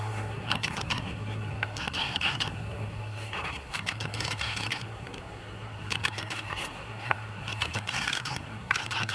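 Rustling and scraping handling noise from a handheld camera being carried and turned, in short irregular clusters, over a low steady hum.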